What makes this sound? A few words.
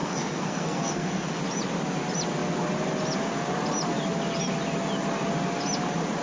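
bird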